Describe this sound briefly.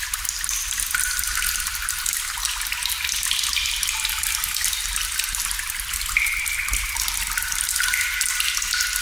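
Water drops falling into water: a continuous patter of small, high drips.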